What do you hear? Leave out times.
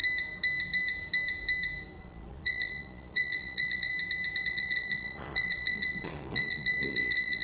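Crown Xavier 5.6 kW hybrid inverter's touch-panel beeper sounding a high-pitched beep in long runs of rapid repeated beeps with brief breaks, as the up key is held to step the battery cut-off voltage setting upward.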